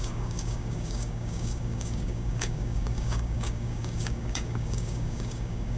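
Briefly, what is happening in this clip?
A stack of 2019 Topps Series 2 baseball cards being flipped through by hand, each card sliding off the stack with a light flick. It makes a scattering of soft clicks and rustles over a steady low hum.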